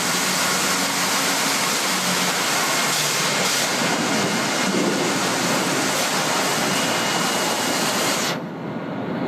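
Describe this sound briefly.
Loud sawmill machinery running: a dense, steady din of saws and chain conveyors clattering as boards move through the mill.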